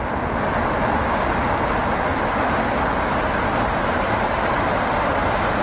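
Fountain jet falling back into its pool: a steady splashing hiss of water.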